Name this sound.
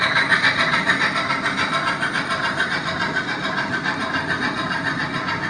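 model train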